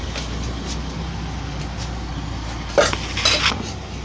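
Metal spoon working against an aluminium pot as leftover cooked rice is scraped out: faint scrapes and ticks, then one sharp clink about three seconds in, followed by a short bout of scraping.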